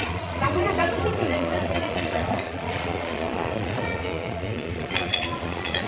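Forks and knives clinking against plates a few times, over people talking and chatting at the table.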